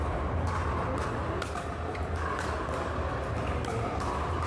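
Pickleball paddles hitting the plastic ball during a rally, a string of sharp pops at uneven intervals, the loudest about one and a half seconds in, echoing in a large indoor hall over a steady low hum.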